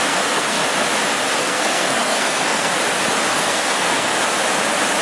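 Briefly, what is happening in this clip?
Steady rushing roar of the Great Falls of the Passaic River, water pouring over the falls.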